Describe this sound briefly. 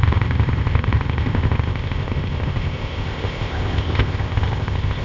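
Harley-Davidson V-twin engine running steadily at cruising speed, heard from the rider's seat.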